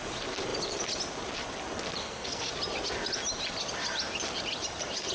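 Small birds chirping in quick, repeated short calls over a steady outdoor background hiss.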